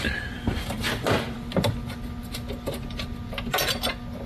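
Scattered light clicks and taps of hands handling small parts and hoses in a car's engine bay. The sharpest comes about a second in and another near the end, over a faint steady hum.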